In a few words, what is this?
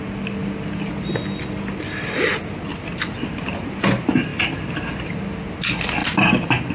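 food container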